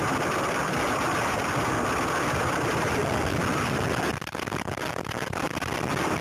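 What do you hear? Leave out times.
Steady road and engine noise inside a moving car, picked up by a dashcam.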